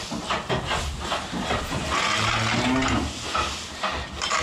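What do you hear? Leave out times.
Young beef bulls being driven through a barn: irregular shuffling, knocks and rustling.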